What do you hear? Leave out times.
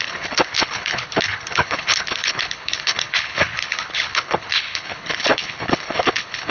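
Wood fire crackling, with frequent irregular sharp pops and snaps, a few much louder than the rest: a sparky fire.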